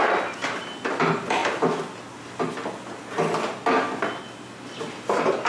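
A/C condenser being worked up out of its mounts in the car's front end: irregular clunks, scrapes and rattles of the condenser against its brackets and the surrounding plastic, with a quieter stretch in the middle.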